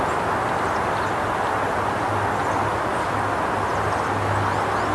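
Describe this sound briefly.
Steady outdoor background noise: an even rushing hiss over a low hum.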